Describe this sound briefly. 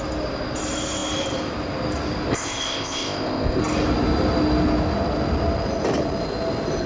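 Electric passenger train with double-deck coaches pulling into the station, its brakes and wheels squealing in several high tones while a lower whine falls in pitch as it slows.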